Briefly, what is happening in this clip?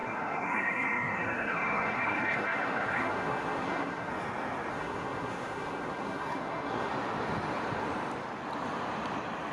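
Two-tone French 'pin-pon' siren of a fire brigade ambulance (VSAV).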